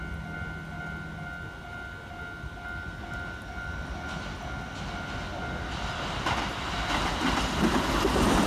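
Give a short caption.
Railway level-crossing warning bell ringing in a steady two-note pulse.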